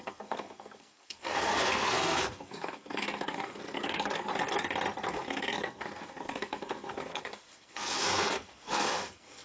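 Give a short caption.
Hand-cranked cut-away constant-mesh gearbox with its gear train spinning and rattling.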